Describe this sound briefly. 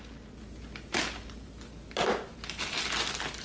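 Plastic courier mailer being pulled and torn open by hand: crinkling and crackling plastic, with several sharp, loud crackles.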